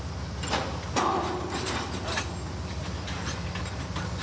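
Freight train rolling past: a steady low rumble with irregular clicks and clanks from the cars.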